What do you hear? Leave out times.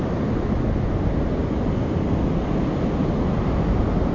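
Ocean surf washing and breaking steadily, with wind blowing across the microphone.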